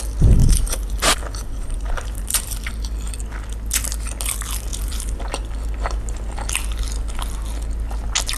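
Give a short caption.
Close-miked eating: crunchy bites and wet chewing of a spicy, noodle-filled rice paper wrap, with a steady low electrical hum underneath.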